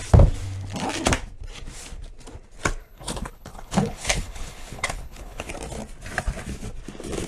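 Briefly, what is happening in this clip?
Cardboard box being handled and opened: flaps pulled open with tearing, rubbing and scraping of cardboard, and irregular knocks.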